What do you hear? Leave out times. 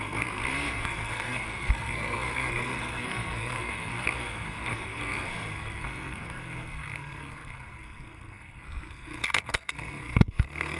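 Racing ATV engine running hard on a dirt trail, its revs rising and falling with the throttle.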